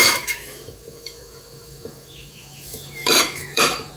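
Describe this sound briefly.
Kitchen knife cutting tomatoes on a ceramic plate, the blade clacking against the plate with each cut: sharp clicks at irregular intervals, some in quick pairs or short flurries.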